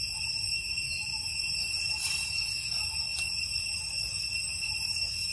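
Steady chorus of insects in the forest: continuous high-pitched shrilling in several unbroken tones, over a low background rumble.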